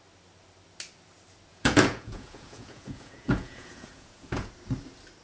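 Scissors snip once, then a loud sharp clack about one and a half seconds in, followed by a few softer thumps and rustles as a linen garment is lifted and flipped over on a wooden table.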